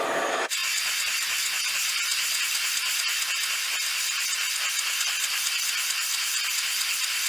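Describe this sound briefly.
Jeweller's soldering torch hissing steadily.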